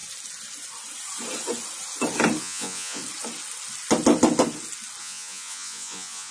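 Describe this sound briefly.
Chopped onions, green chillies and dried prawns sizzling in hot oil in a non-stick pan.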